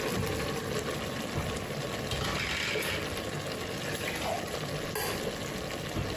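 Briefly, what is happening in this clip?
Vegetables frying with a steady sizzle in a pressure cooker while green masala paste is scraped with a spoon from a steel mixer jar onto them.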